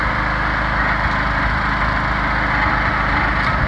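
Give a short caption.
Engine of a 40-ton log splitter running steadily while the machine splits firewood.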